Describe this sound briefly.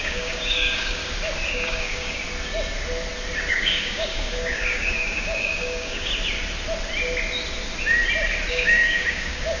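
Evening woodland birdsong.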